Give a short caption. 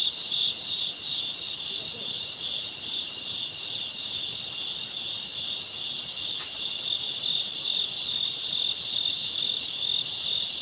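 Chorus of night insects: a steady, high-pitched, rapidly pulsing trill.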